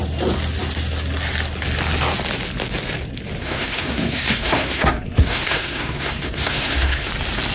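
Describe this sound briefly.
Clear plastic film crinkling and rustling in irregular crackles as hands roll and press marinated chicken into a tight wrapped log.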